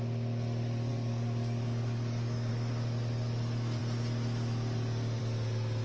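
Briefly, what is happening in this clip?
Drum-type wood crusher driven by an electric motor, running with a steady hum.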